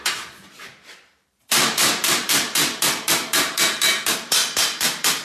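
Body hammer striking a sheet-metal patch panel to straighten its bent edge. A few scattered blows are followed, after a brief pause, by a steady run of quick taps, about five a second.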